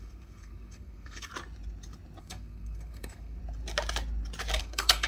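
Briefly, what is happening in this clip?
Paper banknotes and a clear vellum cash envelope rustling and crinkling as bills are handled and flipped through.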